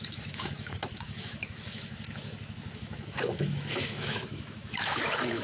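A cast net with a weighted lead line being handled in shallow river water: faint water sounds with a few small clicks. About four and a half seconds in comes a louder splashing rush of water.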